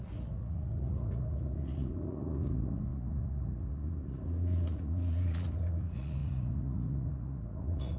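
A steady low motor hum, with scattered short rustles and light clicks of treats being handled.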